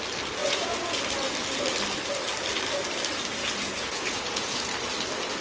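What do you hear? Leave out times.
Steady rain falling: an even hiss with many fine drop ticks.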